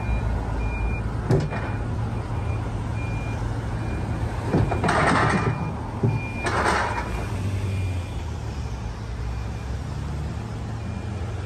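Electric Toyota forklift climbing the tilted steel bed of a rollback tow truck, its warning beeper sounding in short beeps about twice a second over a steady low idle. A sharp clank comes about one and a half seconds in, and two louder rasping bursts of noise around four and a half and six and a half seconds in as it rolls onto the bed.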